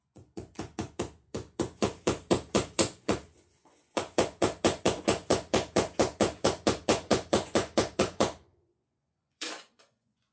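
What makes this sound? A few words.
hammer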